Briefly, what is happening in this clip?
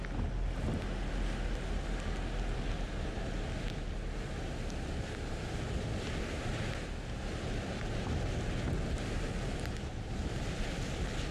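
Steady rushing noise of a car driving through heavy rain: rain on the car's roof and windshield and tyres on the wet road, with a few faint ticks of drops.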